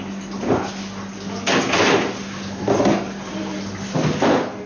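White plastic dough trays being lifted and set down: about five knocks and clatters, the longest near two seconds in, over a steady low machine hum.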